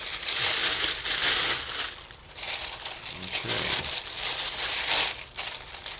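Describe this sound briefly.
Black tissue paper wrap being pulled off a keyboard: continuous crinkling and rustling of paper, swelling louder and quieter over and over as it is handled.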